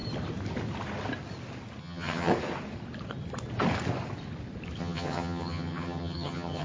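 A swimmer's arm strokes splashing and churning the water of a swimming pool, over a steady rushing background, with louder splashes about two and three and a half seconds in.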